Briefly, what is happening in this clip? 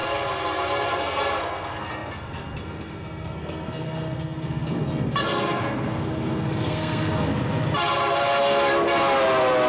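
Diesel freight locomotive's air horn sounding several long blasts as the train approaches.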